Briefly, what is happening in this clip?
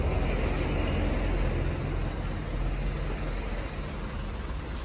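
Hino 500 truck's diesel engine idling with a steady low rumble.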